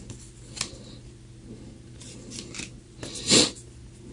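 Paper trading cards sliding and scraping against each other as a stack of baseball cards is flipped through by hand: a few faint scrapes, then one louder swish about three and a half seconds in.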